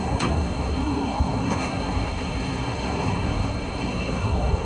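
Steady low rumble of the service truck's engine running at idle, with one sharp metallic click about half a second in as a body compartment door latches shut.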